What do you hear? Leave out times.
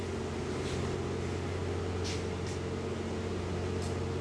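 A JR West 87 series diesel-electric hybrid train, the TWILIGHT EXPRESS Mizukaze, standing with its diesel generator engines idling: a steady low hum of several tones.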